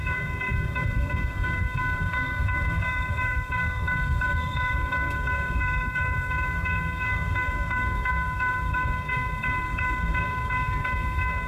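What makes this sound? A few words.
crossing bell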